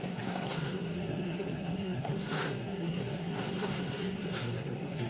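Water at a rolling boil in a stainless steel pot, bubbling steadily, with several brief splashes and taps as raw shrimp are dropped in from a plastic tray. A steady low hum runs underneath.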